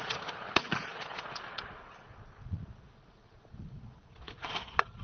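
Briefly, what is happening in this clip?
Several shots from a 12-gauge Mossberg 590A1 Shockwave pump shotgun, sharp cracks with a short echo.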